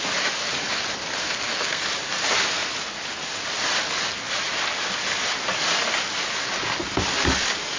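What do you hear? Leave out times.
Three-week-old Old English Sheepdog puppies playing in shredded-paper bedding: steady rustling and scuffling of the paper.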